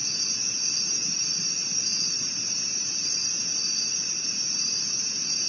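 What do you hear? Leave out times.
Night chorus of crickets and other insects.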